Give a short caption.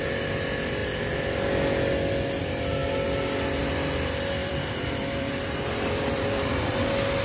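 Pressure washer running steadily, its motor and pump giving a constant hum under the hiss of the water jet spraying onto a wet concrete floor.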